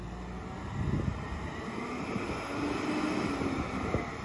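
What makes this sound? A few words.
garbage truck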